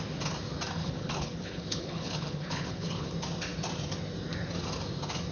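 Kitchen knife paring the skin off a ridge gourd: a run of short, irregular scraping cuts, a few a second, over a faint steady low hum.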